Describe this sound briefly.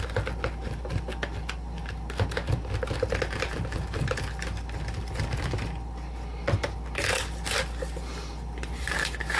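Plastic spatulas chopping and scraping on a chilled metal rolled-ice-cream pan, breaking up a half-frozen cheese ice-cream mixture.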